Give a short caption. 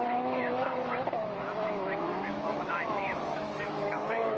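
Several rallycross race cars' engines racing around the circuit, their notes overlapping and rising and falling as they rev, change gear and pass.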